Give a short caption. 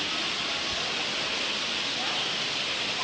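Steady rushing hiss, even and unbroken, with faint distant voices underneath.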